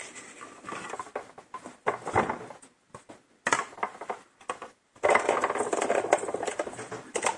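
Soft rustling and small taps of paper and card being handled on a work table, with a short quiet gap in the middle and a denser stretch of rustling near the end.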